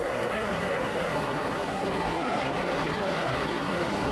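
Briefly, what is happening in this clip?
A small van driving past along a village road, its engine note sliding slowly lower as it goes by.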